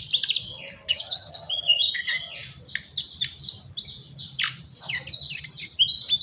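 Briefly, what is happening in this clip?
Mugimaki flycatcher singing non-stop: a fast, rambling string of high chirps and twitters with hardly a pause. A steady faint high tone runs underneath.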